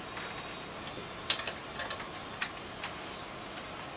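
A few light, sharp metallic clicks about a second apart as the bolt on a Pit Bull rear stand's spool-support top is snugged up by hand.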